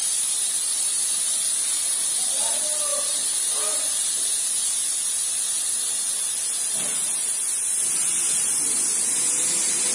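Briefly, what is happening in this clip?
Compressed-air paint sprayer hissing steadily as paint is sprayed: a loud, high hiss that comes on suddenly and hardly varies.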